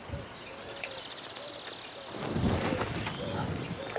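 A baitcasting rod and reel being cast. There is a sharp click about a second in and a brief fast whir from the spool, then a short rush of noise a little after two seconds in. Faint bird calls sound in the background.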